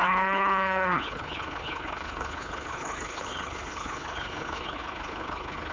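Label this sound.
cow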